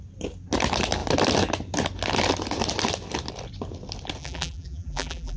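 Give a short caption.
A crinkly plastic snack bag of banana chips rustling in several bursts as it is handled, with crunching and chewing of the dried banana chips in between.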